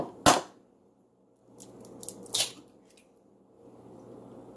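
Egg being cracked: two sharp knocks of the shell against the rim of a bowl, then lighter clicks and crackling as the shell is pulled apart and the egg drops in.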